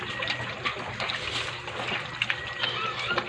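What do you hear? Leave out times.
German Shepherd puppies lapping and slurping milky food from a stainless steel bowl: quick, irregular wet laps and licks from several mouths at once.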